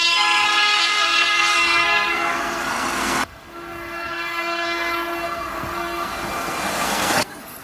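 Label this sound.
train horn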